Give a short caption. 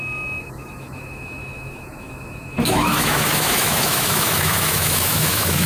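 Dual-shaft industrial shredder with a 50-horsepower drive shredding rolls of sandpaper trim.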